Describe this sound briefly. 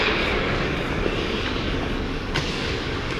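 Ice hockey on the ice, heard from a skater's helmet camera: a steady rush of skate blades on ice with several sharp clacks of hockey sticks and puck.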